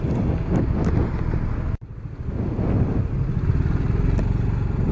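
Scooter engine running while riding, with wind on the microphone. The sound cuts out for an instant about two seconds in, then carries on.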